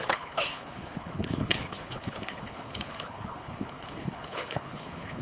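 Hard plastic wheels of a toddler's tricycle rolling over a concrete sidewalk: a low, uneven rumble with scattered clicks and knocks.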